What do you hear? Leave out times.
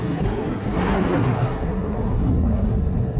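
A storm at night: a low rumble of thunder with wind noise.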